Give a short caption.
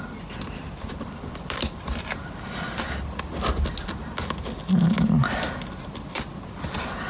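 Fingernails picking and peeling the paper release backings off foam adhesive dimensionals stuck on cardstock: faint, scattered small clicks and tearing sounds.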